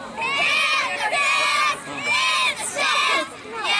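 Young girl cheerleaders shouting a cheer together in about four loud, high-pitched chanted phrases with short breaks between them.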